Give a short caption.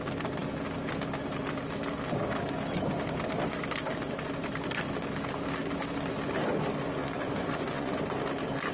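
Vehicle running, a steady hum with a constant drone, with a few small clicks scattered through.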